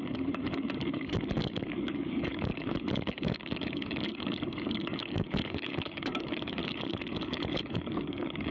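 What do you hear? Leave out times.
Mountain bike riding fast over a dirt singletrack, heard from an action camera on the bike or rider: a steady rush of wind and tyre noise, with constant rattling clicks and knocks as the bike goes over bumps and roots.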